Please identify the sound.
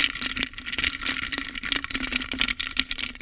Sound effects > Objects / House appliances
Shaking the nespresso cups inside their box :)
coffee, cups, nespresso